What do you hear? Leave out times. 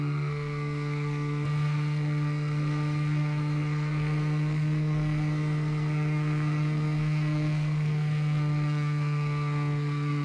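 An RC model plane's motor and propeller run loud and steady at a constant pitch in flight, picked up by a camera mounted on the plane, with rushing air.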